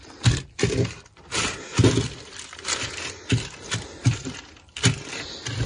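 Black plastic trash bag crinkling and rustling in short, irregular bursts as salmon roe skeins are handled and laid out on it.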